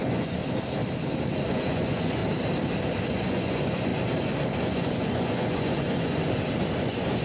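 Hot air balloon's propane burner firing in one long, loud, steady burn.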